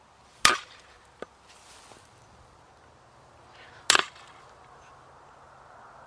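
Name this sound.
splitting wedge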